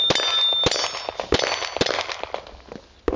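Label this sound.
gunfire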